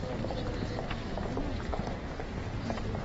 Short stroll through the touristic centre of Brugge.
Zoom H2 with Sound Professionals SP-TFB-2 binaural microphones.